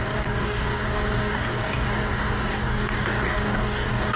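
A few faint clicks of small parts in a Penn Spinfisher 4400SS spinning reel being worked by hand as the gear assembly is pulled up to clear a shoulder, the clearest about three seconds in and near the end, over a steady low hum.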